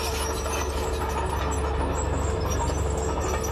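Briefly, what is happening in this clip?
Diesel engine of heavy earthmoving machinery running steadily under load, with a steady whining tone over a low rumble.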